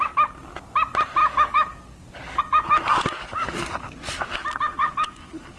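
A cockatiel barking: short, sharp, pitched calls in quick runs of three to five, about four or five a second, with brief pauses between the runs.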